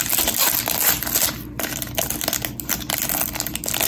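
Plastic wrapper of a Panini Prizm football card hanger pack being peeled open along its crimped seal: a run of crinkling and tearing, loudest in the first second or so.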